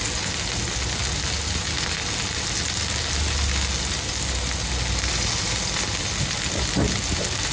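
Hot oil sizzling and crackling steadily in two pans on a gas hob: chips and fish deep-frying in one, chicken burger patties shallow-frying in the other. A soft knock about six and a half seconds in.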